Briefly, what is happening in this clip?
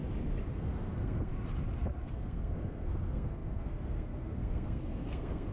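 Wind buffeting the microphone of a camera on a moving bicycle: a steady, loud low rumble with no breaks.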